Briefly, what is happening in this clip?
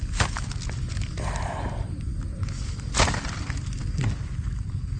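Handling of a wire-mesh snake trap in grass: scattered clicks and knocks of the wire cage with rustling and footsteps.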